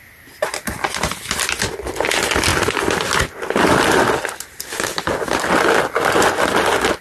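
A plastic switch pouch crinkling as it is handled and tipped, with small plastic mechanical keyboard switches clicking and clattering against each other as they pour into a hand. It starts under a second in and dies down near the end.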